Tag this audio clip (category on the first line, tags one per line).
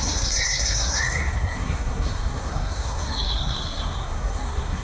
Soundscapes > Nature
alice-holt-forest
field-recording
nature
raspberry-pi